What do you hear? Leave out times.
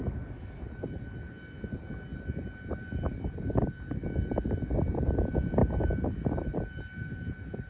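Twin-engine jet airliner on final approach: a steady high engine whine throughout, under heavy gusty wind buffeting on the microphone.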